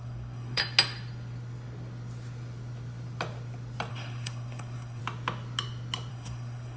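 A metal spoon and glassware clinking: one sharp glass clink about half a second in, then lighter taps and scrapes as melted margarine is spooned from a small glass pot into a glass bowl of crushed biscuit crumbs and stirred in. A steady low hum runs underneath.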